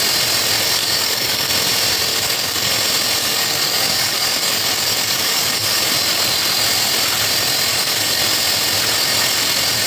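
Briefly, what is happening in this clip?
Pet grooming blower (dog dryer) running steadily, pushing air through its hose and nozzle into a dog's thick coat: a constant rushing of air with a high whine over it.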